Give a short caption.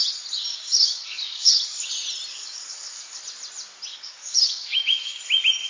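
Several songbirds singing at once: overlapping high chirps, trills and short repeated phrases.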